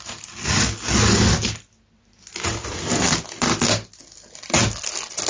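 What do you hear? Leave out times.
Scissors cutting through brown packing tape and the cardboard of a shipping box, with tape and cardboard tearing and rasping in irregular spells broken by short pauses, some snaps sharp and loud.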